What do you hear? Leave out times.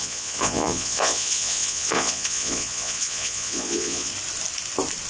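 Fried rice sizzling in a frying pan while a wooden spatula stirs and scrapes through it, giving scattered short knocks over the steady sizzle.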